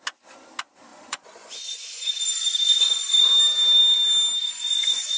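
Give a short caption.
Woodworking power tools in short edited cuts.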